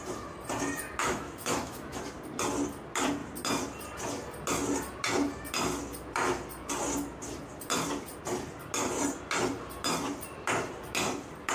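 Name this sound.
skimmer and pan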